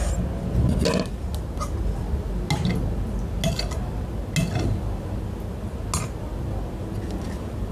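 A crisp crack as a hollow pani puri shell is poked open, then a metal spoon clinking against a bowl of pani several times as it is stirred and spooned out.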